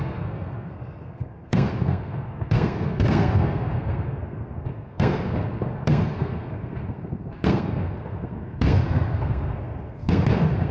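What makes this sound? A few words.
fireworks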